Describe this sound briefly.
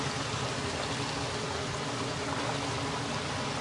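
Soft-shell crabs deep-frying in a wok of hot oil: a steady sizzling and bubbling.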